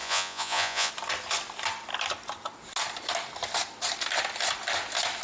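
An apple being pushed back and forth across the stainless steel blade of a Fullstar mandoline slicer, a quick, even run of slicing strokes about four a second. There is a brief lull about two seconds in.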